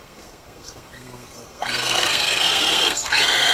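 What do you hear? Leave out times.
Electric motor and gearbox of a scale RC crawler truck whining under throttle as it churns through deep mud.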